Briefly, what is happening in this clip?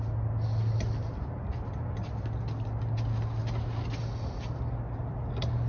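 Light scrapes and small clicks of hands handling electrical wire and tape at a metal outlet box.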